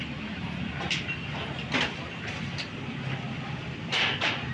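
Steady low rumble with a few sharp knocks from equipment being handled at the mixing desk: one about two seconds in and two quick ones near the end.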